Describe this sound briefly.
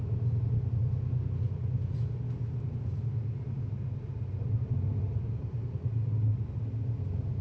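Cummins ISL9 diesel engine of a NABI 40-SFW transit bus running underway, heard from on board.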